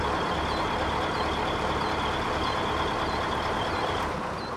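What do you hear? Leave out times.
Caterpillar 988B wheel loader's diesel engine idling with an even low pulse and a steady high whine.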